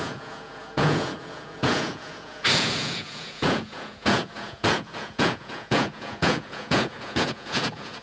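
Man vocally imitating a train pulling away, blowing sharp chugging bursts into a microphone: slow and spaced out at first, then quickening steadily to about three a second.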